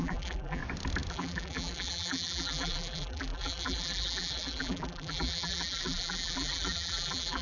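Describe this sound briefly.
Baitcasting-type fishing reel clicking irregularly while a hooked king salmon is played on a bent rod. A high hiss comes and goes in long stretches, over a low rumble of wind and water.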